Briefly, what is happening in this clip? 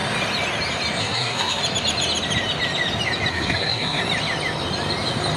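Large flock of tordos (blackbirds) gathering at an evening roost, a dense, continuous chatter of many overlapping chirps and squeaky calls. Road traffic runs underneath.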